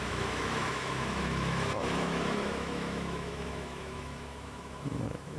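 A passing motor vehicle's engine, growing louder to a peak about one and a half seconds in and then fading away. There is a sharp click at the loudest point and two short knocks near the end.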